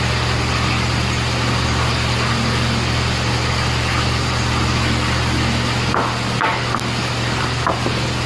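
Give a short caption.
Steady low hum of a kitchen room.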